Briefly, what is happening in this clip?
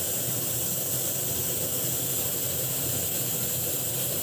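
Steam hissing steadily out of a pressure cooker's vent, its weight held up with a spoon handle to let the pressure out.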